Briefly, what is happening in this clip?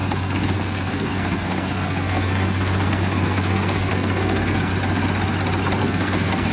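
An engine running steadily at idle: a constant low hum that does not change in pitch.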